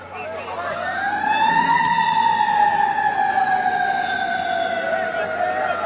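A siren wailing: one long tone that rises for about a second, then falls slowly over the next few seconds.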